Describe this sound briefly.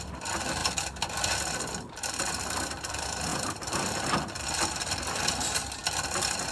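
Hand-pulled chain hoist lifting a timber beam: a steady clatter of hand chain running through the block and the ratchet pawl clicking, with short breaks in the pulling.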